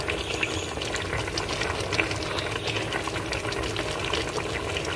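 Pork ribs caldereta simmering in a pot: a steady bubbling of thick sauce with many small pops, over a faint low hum.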